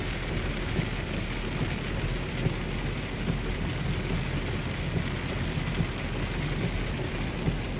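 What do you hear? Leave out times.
Heavy rain drumming steadily on the windshield and roof of a moving Lexus LX 470, heard from inside the cabin, with a low rumble underneath.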